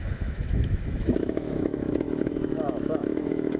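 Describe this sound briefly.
KTM 380 EXC two-stroke dirt bike engine revving in uneven bursts, the throttle blipped on and off as the bike is worked up steep loose rock.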